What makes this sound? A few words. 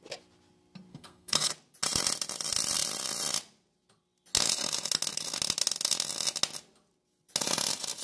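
welder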